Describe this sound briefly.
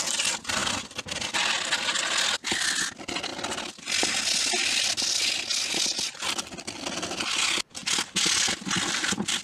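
Sandpaper rubbed by hand along the steel handles of old pincers, a fast run of scratchy back-and-forth strokes.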